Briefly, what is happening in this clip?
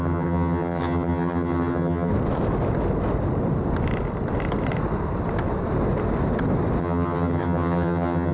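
Bicycle in motion with wind on the microphone and many small clicks throughout from the bike's drivetrain, which sounds like a bucket of bolts: the bottom bracket is shot and the rear sprocket and chain are worn.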